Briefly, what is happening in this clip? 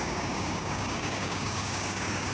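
Street traffic: cars passing close by, a steady rush of tyres and engines.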